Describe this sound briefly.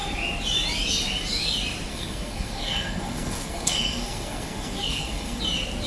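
Small birds chirping faintly in the background: short, falling notes repeated again and again.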